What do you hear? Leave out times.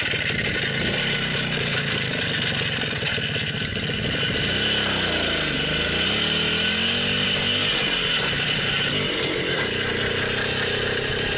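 Soviet Minsk two-stroke single-cylinder motorcycle engine running under way, its revs rising and falling again and again as it is ridden.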